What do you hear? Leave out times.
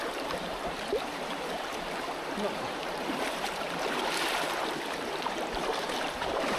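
Shallow creek water flowing steadily over a stony bed.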